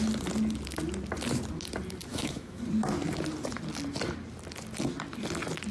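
Hands squishing and poking a thick popcorn slime full of little cut-up pieces, giving irregular sticky pops and crackles.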